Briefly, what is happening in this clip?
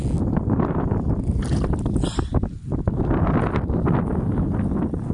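Wind buffeting the microphone: a loud, ragged, steady rumble.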